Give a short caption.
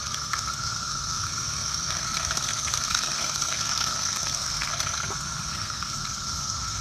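Ducks dabbling with their bills in a shallow muddy puddle: soft wet splashing and sifting, with a steady high-pitched drone of cicadas behind it.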